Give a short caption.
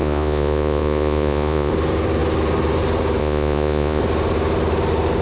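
Ursus tractor's diesel engine running steadily, heard from inside the tractor's cab.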